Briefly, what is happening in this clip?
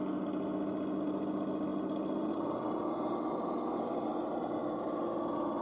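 Electric motor and drivetrain gears of a radio-controlled scale crawler truck whining steadily as it crawls over rocks, the pitch rising and falling with the throttle.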